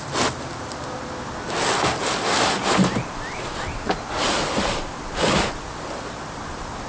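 An Audi A4's trunk carpet liner is pushed down and fitted into the trunk floor. The carpet rustles and scrapes in several bursts, with one sharp thump about two and a half seconds in.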